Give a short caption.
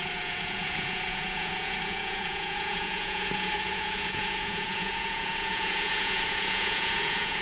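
Racing kart's engine running at speed from on board, with a steady mechanical rattle.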